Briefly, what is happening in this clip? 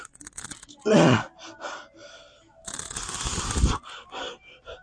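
A man's hard, gasping breaths and strained exhales while straining through a heavy set of reps on a weight-stack machine.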